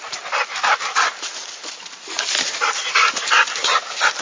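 Vizsla panting close by in quick breaths, in two runs with a short lull between them.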